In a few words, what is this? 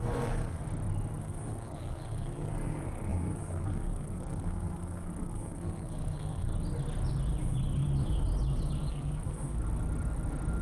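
room tone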